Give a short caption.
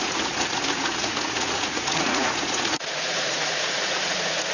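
Heavy rain pouring down and pattering on a deck, dense steady hiss sprinkled with sharp individual drop impacts.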